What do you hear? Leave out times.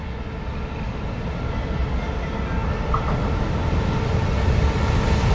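A JR Freight EF210 electric locomotive hauling a container freight train approaches, its running sound growing steadily louder.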